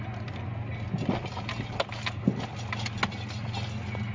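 Steady low rumble heard from inside a car, broken by a few sharp clicks and taps between about one and three seconds in.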